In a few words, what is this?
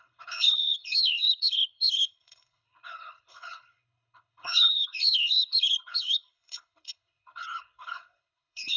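magpie-robin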